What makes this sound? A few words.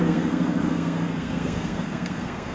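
helicopter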